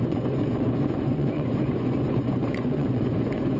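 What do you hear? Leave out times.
Marshall steam roller travelling along the road: a loud, steady running rumble with no letup.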